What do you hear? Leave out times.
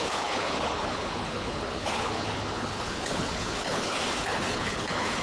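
Steel pallet racking being erected.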